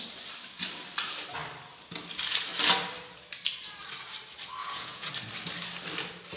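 Irregular knocks, clicks and scrapes, with short bits of voices in the background.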